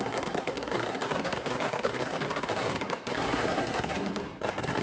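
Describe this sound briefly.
Daytime aerial fireworks barrage: many small salutes bursting overhead in a loud, rapid, continuous string of bangs.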